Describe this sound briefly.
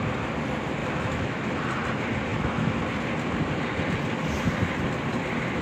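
Steady low engine rumble from the vessels, with a faint even hum and no break or change.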